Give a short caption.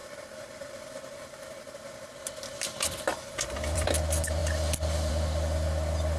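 A few sharp taps and clicks.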